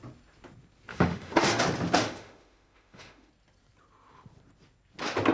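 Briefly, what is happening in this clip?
Cupboard doors and drawers being pulled open and banged shut and furniture being knocked about during a search.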